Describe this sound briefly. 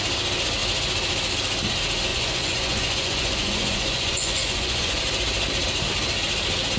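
Steady background hiss.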